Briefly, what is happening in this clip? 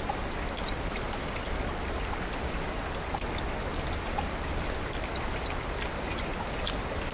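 A mountain stream flowing: a steady rush of water, with many small splashes and drips ticking over it.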